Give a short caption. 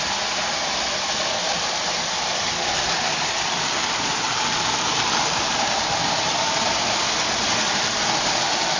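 Postwar O-gauge tinplate toy trains running on three-rail track: a steady whir of the electric motors with the running noise of metal wheels on the rails.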